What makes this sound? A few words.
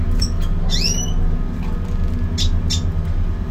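greenfinch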